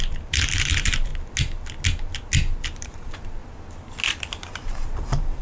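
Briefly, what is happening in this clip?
Fast typing on a custom O-ring-mounted zekk.works Jennie TKL mechanical keyboard with an aluminum plate, lubed Gateron Ink Black linear switches and GMK keycaps.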